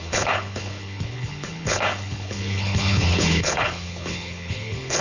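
Kitchen knife chopping a carrot on a wooden cutting board: four sharp chops about a second and a half apart.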